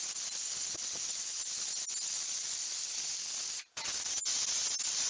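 Prestige pressure cooker on a high gas flame hissing steam steadily from its weight valve: the cooker is up to full pressure. The hiss cuts out briefly about three and a half seconds in, then resumes a little louder.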